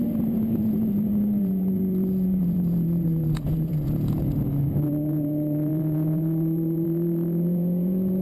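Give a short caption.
Car engine heard inside the cabin while the car is driven hard on a race circuit, rising in pitch under acceleration.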